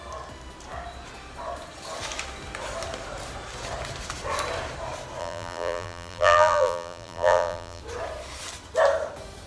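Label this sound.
dog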